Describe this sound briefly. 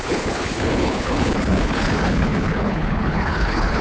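Eurofighter Typhoon's twin Eurojet EJ200 engines at full power as the jet pulls up and climbs away: loud jet noise that comes in suddenly and holds steady.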